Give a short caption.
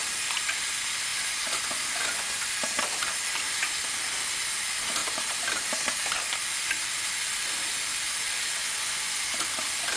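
Steady hiss with a scatter of small clicks, taps and crackles as a manual labeling machine is worked by hand and plastic film is handled.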